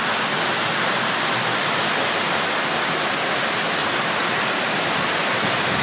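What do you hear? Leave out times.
Heavy rain pouring down steadily onto a paved street and parked cars, a dense, even hiss.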